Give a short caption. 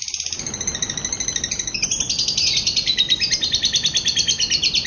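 Lovebird calling: a string of sharp, high chirps, each a quick run of clicks, over a steady hiss.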